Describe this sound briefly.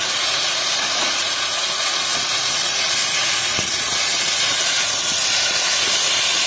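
Boiled spinach and brinjal frying in hot oil in a kadhai: a steady sizzling hiss of frying and steam from the wet vegetables.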